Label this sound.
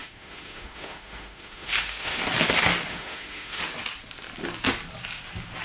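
bubble wrap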